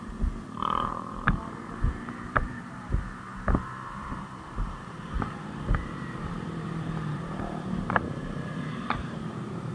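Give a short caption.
Motorcycle engines running on the road, their pitch rising and falling as they pass.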